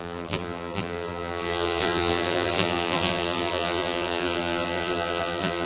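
Steady hum of machinery on a running plastic sheet extrusion line, with a few faint steady tones. Several sharp clicks sound through it. The noise gets louder about two seconds in.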